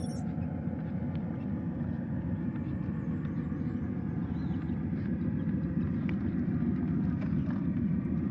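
Traxxas TRX-4 1/10-scale RC crawler driving over twigs and dead wood, heard under a steady low rumble of wind on the microphone, with a few faint snaps and ticks.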